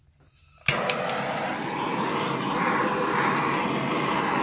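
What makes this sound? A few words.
gas torch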